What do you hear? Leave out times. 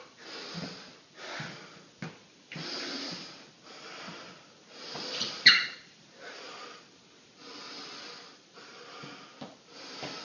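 A man breathing hard through his nose, out of breath after a bout of exercise.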